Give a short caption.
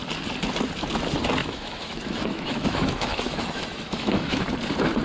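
Electric mountain bike riding over a rough, rocky trail: tyres crunching and the bike rattling and knocking at irregular moments, with wind noise on the action camera's microphone.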